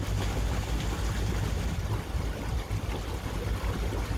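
Steady rushing noise of a boat under way, water moving along the hull and wind, over a strong low rumble that flickers in level.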